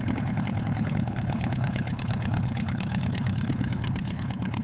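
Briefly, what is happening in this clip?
An engine running steadily, with an even low hum under a loud hiss.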